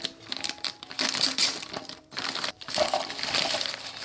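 Plastic food pouch crinkling as it is handled and emptied, with frozen fish cakes tumbling into a wooden bowl; a couple of sharp knocks in the last second and a half.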